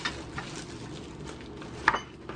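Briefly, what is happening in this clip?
Thin plastic film crinkling and rustling as it is peeled off a new laptop.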